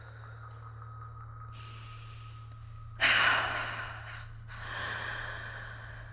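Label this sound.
breathing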